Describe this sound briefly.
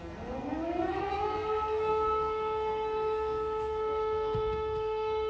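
Civil defense siren wailing.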